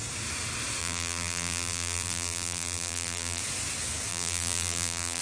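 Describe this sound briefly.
Basting sauce sizzling on chicken drumsticks grilling over charcoal.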